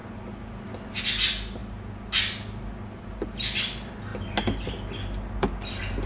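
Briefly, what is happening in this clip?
Budgerigars calling.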